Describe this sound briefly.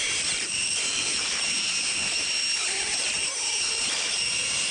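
Makita compact router spindle on a CNC machine cutting pine: a harsh, rasping cutting noise under a steady high whine.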